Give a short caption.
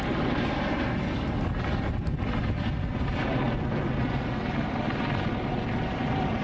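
Eurocopter EC120 helicopter flying low overhead: loud, steady rotor and turbine noise, a rush with many steady tones running through it.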